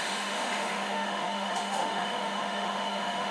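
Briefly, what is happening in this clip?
Metal lathe running steadily, a motor hum with a steady whine, while the spinning steel pen body is hand-finished with a file, cloth and abrasive paper.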